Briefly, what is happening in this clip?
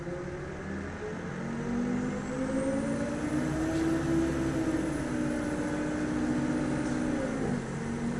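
A 2002 NABI 416 transit bus's Detroit Diesel Series 50 four-cylinder diesel, heard on board. It idles steadily with a few short hisses and clicks.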